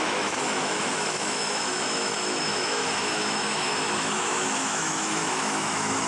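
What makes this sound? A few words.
aircraft engine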